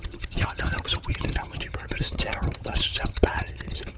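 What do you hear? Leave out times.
Close-miked ASMR haircut sounds: a plastic comb and scissors worked right at the microphone, giving dense clicks and scrapes, over soft whispering and mouth sounds.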